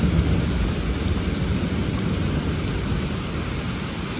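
Steady rain falling on a patio and fallen leaves, an even hiss with no separate events.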